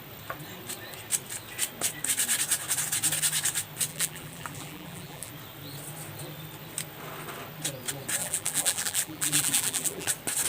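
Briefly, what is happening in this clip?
Short scratching and rubbing strokes of a hand tool working a foam sandal sole, in quick runs, over a low steady hum. A few faint bird chirps come in the first part.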